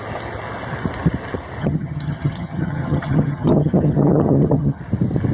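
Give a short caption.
Wind buffeting the microphone of a handheld camera on a moving bicycle: a gusty low rumble that rises and falls, with the bike's tyres rolling on asphalt beneath it.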